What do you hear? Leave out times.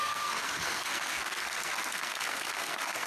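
Audience applauding.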